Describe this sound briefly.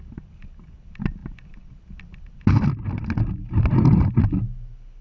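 Handling noise as the GoPro camera is picked up and carried: rubbing and knocks on the camera and its mic.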